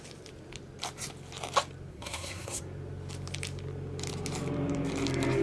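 Plastic and foam packaging being handled: scattered crinkles and crunches. A low hum rises in the last couple of seconds.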